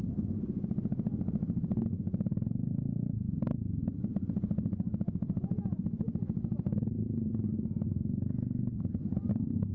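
Motorcycle engine running steadily, a fast even pulsing that holds through the whole stretch.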